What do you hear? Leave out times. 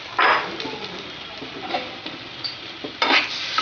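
Beaten eggs poured into hot oil with sautéed shallots in a small pan, sizzling softly.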